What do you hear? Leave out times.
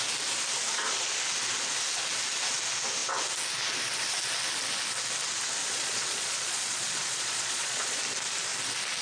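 Chopped pork belly, kimchi and rice sizzling steadily on a hot tabletop grill plate as they are stir-fried into fried rice, with now and then a tap or scrape of the utensils on the plate.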